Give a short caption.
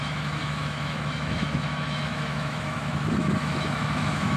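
New Holland T7.270 tractor's six-cylinder diesel engine running steadily under load while pulling a reversible plough through the soil, growing louder as it comes closer.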